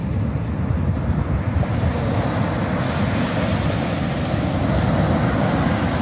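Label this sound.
surf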